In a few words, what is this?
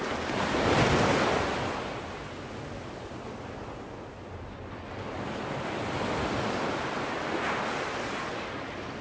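ocean waves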